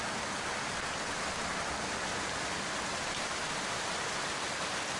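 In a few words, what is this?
rain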